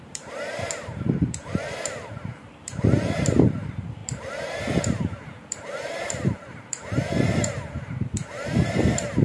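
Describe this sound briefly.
Hair dryer blowing hot air onto a temperature-humidity sensor probe to heat it.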